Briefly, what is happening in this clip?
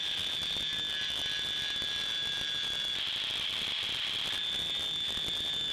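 Angle grinder grinding a steel knife blade with a steady high whine.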